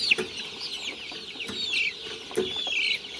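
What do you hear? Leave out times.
A crowd of young chicks peeping: a dense chorus of short, falling cheeps.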